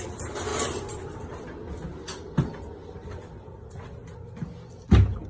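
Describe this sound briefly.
A wooden interior door being pushed open amid phone-handling rustle and footsteps.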